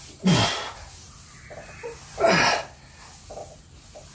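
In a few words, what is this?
breathing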